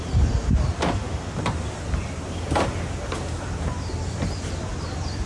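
Outdoor street ambience: a steady low rumble with a few sharp knocks and clicks scattered through it.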